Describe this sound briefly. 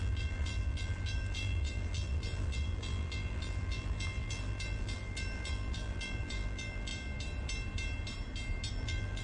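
Canadian Pacific double-stack container train rolling past over a level crossing, its cars giving a continuous low rumble and rail clatter. Over it, the crossing bell rings steadily.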